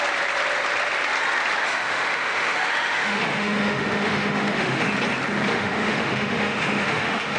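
Audience applauding in a sports hall. A steady low hum comes in about two and a half seconds in.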